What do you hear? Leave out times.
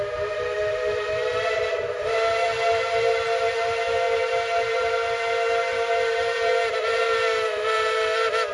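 Steam locomotive whistle sounding a chord of several tones in long blasts.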